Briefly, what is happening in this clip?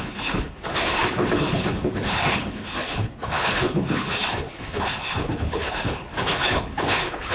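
Hand plane set fine for finishing, pushed in repeated strokes along a wooden beam, its iron shaving the surface in a dense scraping rub.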